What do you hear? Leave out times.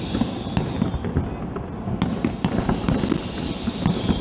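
Aerial fireworks shells bursting one after another in many sharp bangs.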